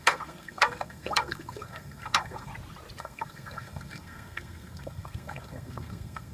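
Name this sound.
spoon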